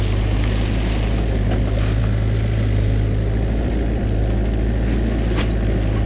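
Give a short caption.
New Holland mini excavator's diesel engine running steadily as the arm digs, with a few short knocks and scrapes as the bucket tears sticks and mud out of a beaver dam.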